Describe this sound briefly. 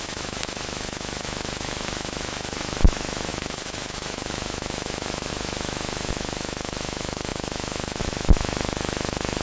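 Steady hiss of an old newsreel film soundtrack with no commentary.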